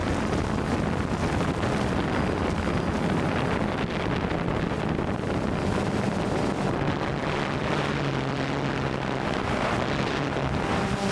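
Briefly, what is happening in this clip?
Multirotor drone's electric motors and propellers heard through the onboard camera's microphone, with wind rush.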